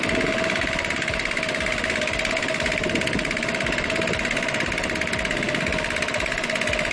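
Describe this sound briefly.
Single-cylinder diesel engine of a two-wheel power tiller (walking tractor) running steadily with an even low chugging, as it hauls a loaded rice trailer through soft mud.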